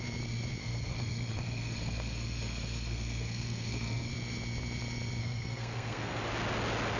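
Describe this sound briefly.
Electric motor and propeller of a GWS Slow Stick RC plane, heard through the camera riding on board: a steady low drone with a thin high whine.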